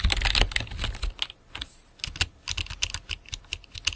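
Keyboard typing: quick, irregular key clicks, thick at first, thinning out briefly partway through, then picking up again.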